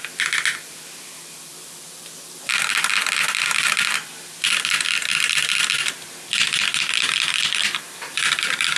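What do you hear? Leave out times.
Typing on a gasket-mounted 65% mechanical keyboard with lubed and filmed Durock POM Piano Black linear switches, PBT keycaps and an FR4 plate. Fast runs of keystrokes come in bursts.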